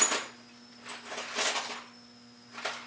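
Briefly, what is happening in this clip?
Someone rummaging through small metal hardware for a washer: loose parts clattering and rattling in several bursts.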